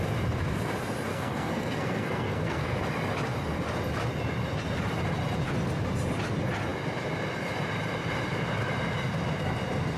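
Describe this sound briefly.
Empty container flat wagons of a long intermodal freight train rolling past, wheels clacking over rail joints with some high wheel squeal.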